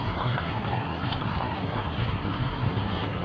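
Small waves lapping and washing at the shoreline, a steady wash of water with scattered light ticks.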